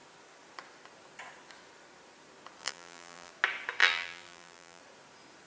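Wooden spoon clicking against a small glass bowl while stirring egg whites and honey. Scattered light taps, with a louder cluster of knocks about four seconds in.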